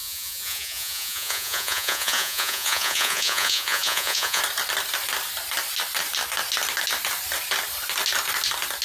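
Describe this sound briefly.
Aerosol spray paint can spraying matt black paint in two long spells of steady hiss.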